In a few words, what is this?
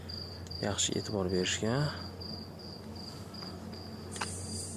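cricket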